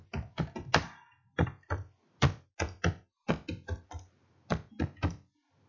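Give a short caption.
Typing on a computer keyboard: a quick run of keystrokes.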